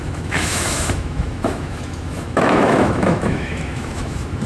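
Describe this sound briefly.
Cardboard packing pieces being pulled out of a shipping carton and handled.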